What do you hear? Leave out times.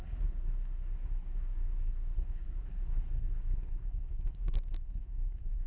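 Steady low rumble of a car driving along a road.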